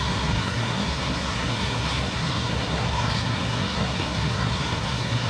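Diesel locomotive engine running steadily in a depot yard, a continuous low rumble.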